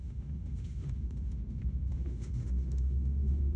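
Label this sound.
car interior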